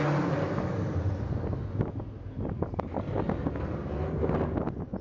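Subaru Impreza WRX STI's turbocharged flat-four exhaust echoing in a concrete tunnel as the car pulls away, fading over the first couple of seconds. Wind buffets the microphone, with rough crackling through the rest.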